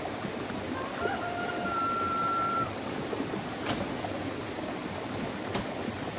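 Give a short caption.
Outdoor ambience: a steady rushing noise like running water, with scattered sharp clicks and knocks.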